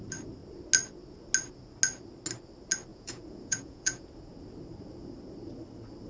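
Hobby knife blade scraping around the emblem on an antique metal lighter: about ten sharp metallic clicks, roughly every half second, each with a short ring. The clicks stop about four seconds in.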